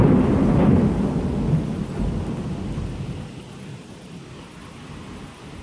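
Thunderclap: a sudden crack that rolls into a loud low rumble and fades away over about four seconds, with steady rain underneath.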